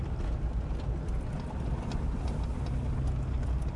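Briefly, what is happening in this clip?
Truck driving over a snowy, rutted dirt road, heard from inside the cab: a steady low rumble of engine and tyres, with scattered knocks and rattles.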